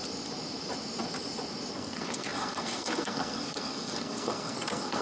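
A few sharp clicks and taps of a pickerel being unhooked with pliers and laid on a ruler in a boat, the sharpest a little over three seconds in, over a faint steady high hiss.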